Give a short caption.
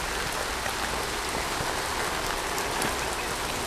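Steady rain falling, with many individual drops clicking sharply close by.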